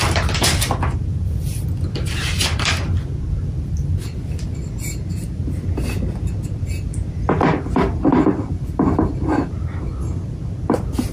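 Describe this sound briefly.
Aluminium VESA adapter plate and its screws clinking and scraping against the metal back of an Apple LED Cinema Display as the plate is fitted and screwed on: scattered metallic clinks in small clusters, a few ringing briefly.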